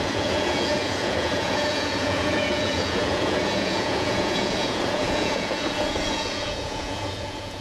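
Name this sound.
freight train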